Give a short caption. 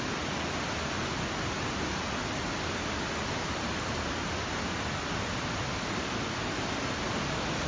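Fast-flowing stream, white water rushing steadily.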